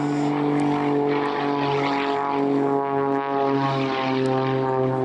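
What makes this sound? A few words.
propeller aircraft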